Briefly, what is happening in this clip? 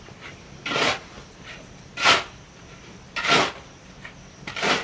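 Steel shovel blade scraping and scooping through a dry mix of cement and gravel on hard dirt ground.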